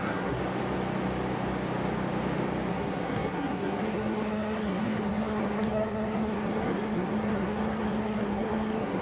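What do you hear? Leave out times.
Light rail train running at speed, heard from inside the car: a steady rolling rumble with a low motor hum.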